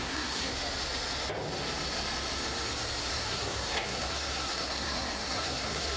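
Heavy diesel engine running steadily: a constant low drone under an even hiss.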